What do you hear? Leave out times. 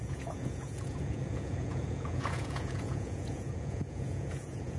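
Small boat engine running steadily at idle, an even low drone, with a few light clicks as the cast net is handled.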